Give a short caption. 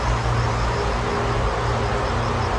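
Outdoor evening ambience: a steady low rumble and hiss, with an insect trilling in quick, even pulses throughout.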